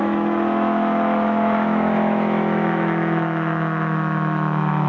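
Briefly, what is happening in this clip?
Radio-controlled model airplane's engine running hard in flight, its pitch rising and falling several times as the plane passes and manoeuvres.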